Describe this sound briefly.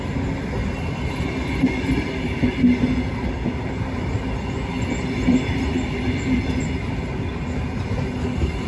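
VR night train's passenger cars rolling slowly past along a station platform, with a steady rumble of wheels on rail.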